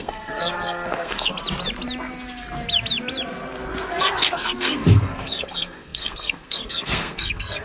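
Chickens calling: many quick high peeping chirps of chicks alongside lower clucking, with a loud thump about four and a half seconds in.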